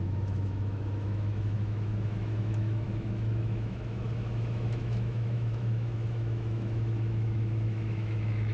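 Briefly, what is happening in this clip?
A car being driven, heard from inside the cabin: a steady low engine hum with tyre noise on a wet road.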